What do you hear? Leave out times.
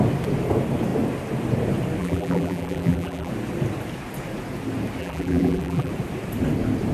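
Thunder rumbling over steady rain.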